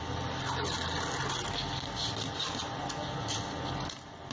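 Paper floral tape rustling as a strip is pulled off its roll, then sharp clicks of scissors cutting it near the end.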